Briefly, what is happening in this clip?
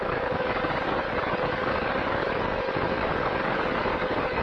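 ImmersionRC Vortex 285 racing quadcopter's brushless motors and propellers whining steadily in fast forward flight on a 4S battery, the pitch wavering slightly with throttle. Heavy wind rumble on the onboard camera's microphone runs underneath.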